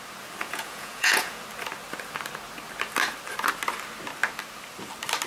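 A series of sharp clicks and light taps from small hard parts being handled: laptop RAM modules taken out and laid down during a memory swap. The loudest click comes about a second in, with smaller ones after it.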